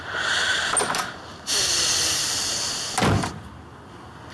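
A door: a click about a second in, a rushing hiss, then the door shutting with a heavy thump just after three seconds.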